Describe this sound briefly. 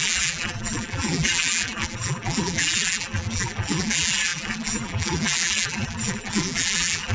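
Automatic premade-pouch filling and sealing machine running: a steady low hum from its drive.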